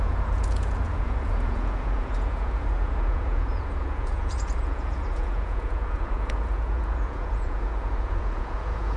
all the mornings of the ... - jan 27 2013 sun